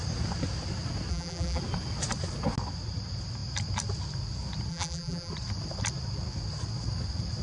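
Steady high-pitched drone of insects. Around the middle come a handful of short, sharp clicks and rustles, over a low rumble.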